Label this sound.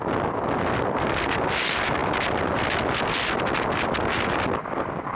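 wind noise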